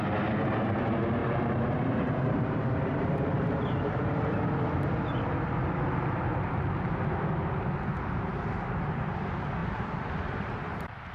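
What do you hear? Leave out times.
Airliner passing overhead.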